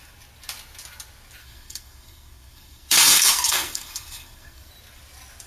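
WE SMG8 gas blowback airsoft submachine gun firing one short full-auto burst about three seconds in, lasting under a second. A few faint ticks come about a second in.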